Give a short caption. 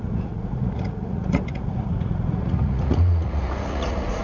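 Car driving noise heard from inside a car: a steady low engine and road rumble.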